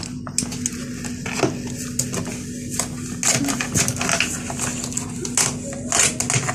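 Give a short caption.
Metal ice-cream scoop scraping through frozen homemade ice cream in thin plastic tubs, the tub crackling and clicking as it flexes.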